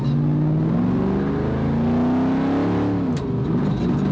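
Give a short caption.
Ford F100's trophy-truck race engine pulling hard, heard from inside the cab.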